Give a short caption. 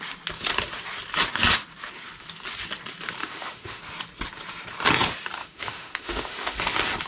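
A yellow Amazon padded mailer envelope being pulled open and handled, with irregular crinkling and ripping of the paper.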